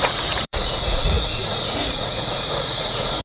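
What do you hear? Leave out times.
Water splashing and swishing as hands wash mangoes in a plastic basin, over a steady high insect drone.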